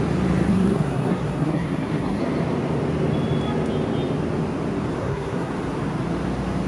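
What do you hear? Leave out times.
Steady street traffic noise.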